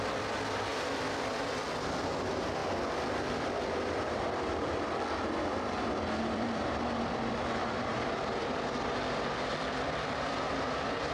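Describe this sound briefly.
Engines of a field of Street Stock race cars running together as they circle a dirt oval, loud and steady throughout.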